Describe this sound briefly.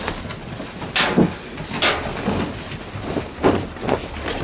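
Soft rustling and handling noises with several sharp knocks.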